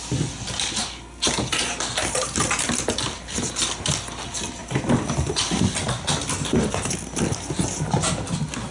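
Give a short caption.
Young kittens playing on a hardwood floor: scuffling and skittering paws, and toys being batted and chewed, in uneven little clicks and rustles.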